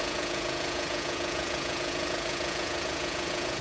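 Car engine idling steadily, with an even hum that does not change.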